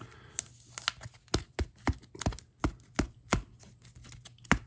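A run of light, sharp plastic clicks and taps, about three a second, with a short gap near the end, as football trading cards are sleeved and slid into a rigid plastic toploader.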